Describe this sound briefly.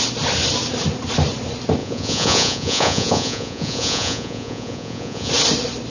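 Dough being mixed by hand in a stainless steel bowl.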